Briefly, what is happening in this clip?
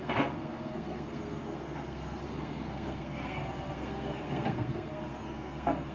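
Tata Hitachi tracked excavator's diesel engine running steadily under load as the bucket digs into wet mud, with a couple of short knocks from the working gear.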